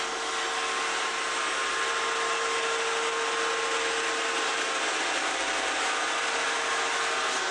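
Sencor SVC7020BK robotic vacuum cleaner running as it moves across a laminate floor: a steady whir with an even hum tone under it.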